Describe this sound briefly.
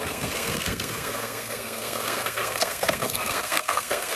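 Electric RC monster truck driving over wood-chip mulch, its motor running as the tyres crunch and scatter the chips, with a scatter of small knocks as it bumps over twigs and a concrete edging.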